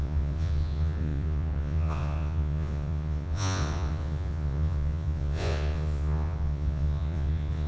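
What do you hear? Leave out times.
Steady low rumble of a large indoor hall, with a few brief, indistinct noises and faint background voices.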